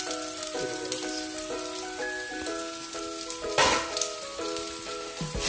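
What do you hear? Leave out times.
Onions, whole coriander and fennel seeds, dried red chillies and ground spices frying in oil in a pan, sizzling, while a metal spoon stirs and scrapes through them with clinks against the pan.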